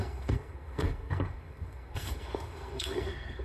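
Handling noise of a camera being moved and propped up on a desk: a few scattered soft clicks and knocks over quiet room tone.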